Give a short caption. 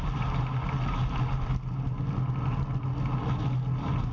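Strong wind buffeting the microphone of a camera on a racing bicycle: a steady, loud rumble with a constant low hum underneath.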